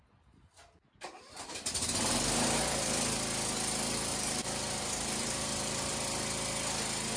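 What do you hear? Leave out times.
Craftsman lawn tractor's small engine running steadily.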